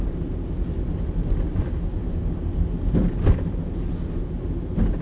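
Road noise inside a small hatchback's cabin on a snowy, icy road: a steady low rumble of snow tires and engine. A couple of short thumps from bumps come a little past the middle.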